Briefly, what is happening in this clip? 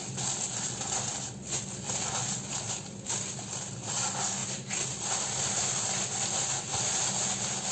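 Light food-prep handling noises: a bamboo sushi mat rustling and clicking and plastic gloves crinkling as a sushi roll is rolled and pressed, over a steady low hum.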